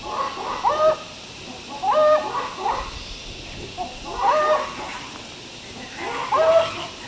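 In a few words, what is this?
animal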